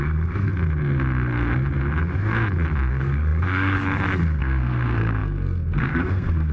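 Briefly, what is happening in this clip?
Snowmobile engine revving up and down over and over as the sled is ridden through deep powder, with a few stretches held at steady throttle. A steady hiss runs beneath the engine.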